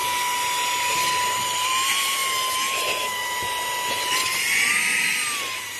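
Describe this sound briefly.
Saker 3-in-1 cordless mini handheld vacuum with a brushless motor running on its high setting: a steady high-pitched motor whine over rushing air as it picks up dried cheese crumbs from a rubber car floor mat.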